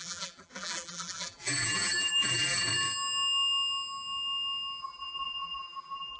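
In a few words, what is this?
telephone bell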